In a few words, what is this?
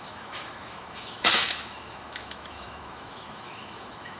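air pistol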